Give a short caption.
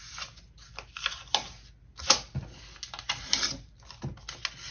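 A sheet of paper being folded and creased by hand: short, irregular rustles and scrapes as fingers press the fold flat and slide along the crease.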